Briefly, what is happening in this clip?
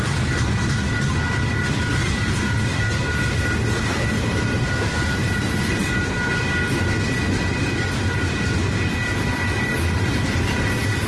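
Double-stack intermodal well cars of a freight train rolling past close by: a continuous heavy rumble of steel wheels on rail, with a steady high-pitched tone over it.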